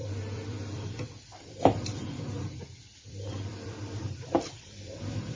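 Soft scraping of a hand scooping coarsely ground wet rice out of a stainless-steel mixer-grinder jar, with a few sharp knocks and clinks of the steel jar, twice close together about two seconds in and once more near the end.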